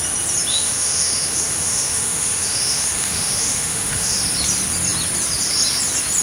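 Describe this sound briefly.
Insect chorus: a steady high-pitched drone with rows of short, repeated chirps above it, and a few faint bird calls.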